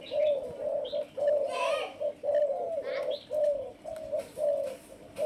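Spotted doves cooing: an unbroken run of low, hollow coos, about three a second. A few short, higher chirps come in over them.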